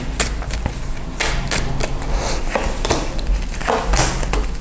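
Tarot cards being handled and drawn from the deck: a series of faint, irregularly spaced clicks and taps as cards slide and snap against each other.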